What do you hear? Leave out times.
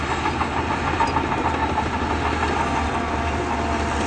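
Heavy diesel earthmoving machinery, a bulldozer with dump trucks, running steadily under load with a deep engine drone and mechanical clatter.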